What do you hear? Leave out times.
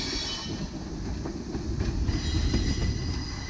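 Norfolk & Western 611, a J-class 4-8-4 steam locomotive, rumbles past close by with its passenger train.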